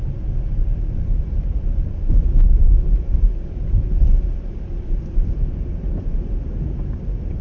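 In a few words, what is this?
car interior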